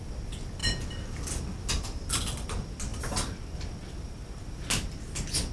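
Snow crab shells being cracked and picked apart by hand: a string of short, sharp cracks and clicks, bunched in the first half and twice more near the end.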